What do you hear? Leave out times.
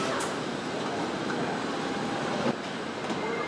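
Car assembly plant floor noise: a steady mechanical din of the body-line conveyor and machinery.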